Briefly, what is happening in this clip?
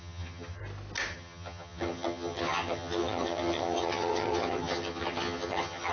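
Electric domestic sewing machine stitching a seam in short stop-start runs, the needle ticking rapidly.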